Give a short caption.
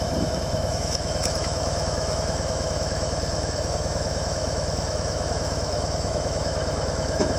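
A motorcycle engine running as the bike rides around.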